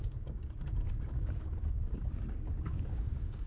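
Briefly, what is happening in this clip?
Wind buffeting the microphone with a steady low rumble, over choppy open water, with faint distant voices now and then.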